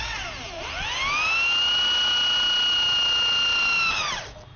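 Electric drill boring through an engine intake part taken off the car, drilled off the engine for an LPG fitting so the shavings stay out of the engine. The motor's whine drops in pitch about half a second in, then rises and holds steady before winding down near the end.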